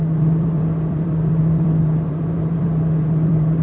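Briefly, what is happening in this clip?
Cabin drone of a small twin-turboprop airliner climbing after take-off: a steady deep propeller hum over engine and rushing air noise, heard from inside the cabin.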